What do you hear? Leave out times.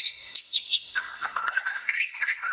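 White-rumped shama (murai batu) singing.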